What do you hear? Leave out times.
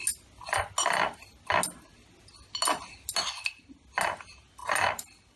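A metal spoon stirring a dry, crumbly mixture in a glass bowl, scraping and clinking against the glass in irregular strokes with short pauses between them.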